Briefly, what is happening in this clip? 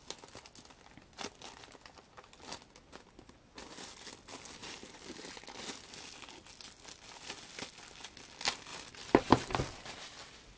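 Plastic shrink-wrap crinkling and tearing as it is pulled off an album.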